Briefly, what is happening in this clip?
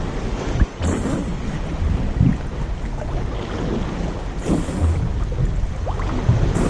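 Sea water sloshing and lapping right against a camera held at the waterline, with small waves washing over the rock ledges. A handful of sharper splashes stand out now and then.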